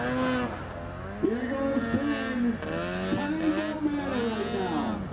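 Snowmobile engine revving under load on a steep snow climb, its pitch rising and falling again and again, about once a second, as the throttle is worked.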